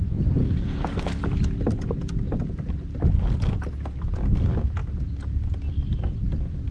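Scattered clicks and knocks of fishing tackle as a hooked bass is reeled in and lifted toward a kayak, over a steady low rumble of wind on the microphone.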